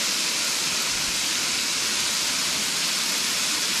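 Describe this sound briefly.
Thin-cut beef ribs sizzling on the grates of a portable grill, a steady hiss.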